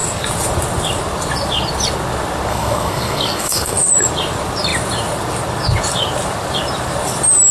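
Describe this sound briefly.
Songbird calls.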